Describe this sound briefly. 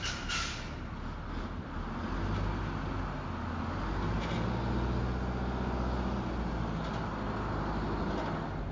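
Bus engine idling with a steady hum.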